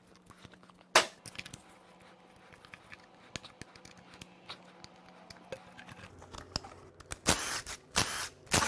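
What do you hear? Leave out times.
Hand tools working on an engine.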